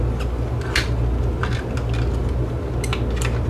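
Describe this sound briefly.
Small plastic clicks and taps as a clear plastic clock housing and its circuit board are handled and fitted back together.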